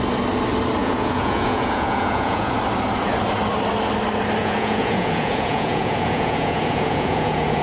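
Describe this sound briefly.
Cab interior of a 2015 Chevrolet Silverado HD pickup accelerating hard up a grade: its Duramax turbodiesel engine runs under load over road and wind noise.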